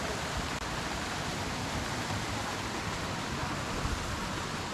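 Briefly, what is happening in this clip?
Waterfall rushing: a steady, even roar of falling water cascading over mossy rocks into a pool in a gorge.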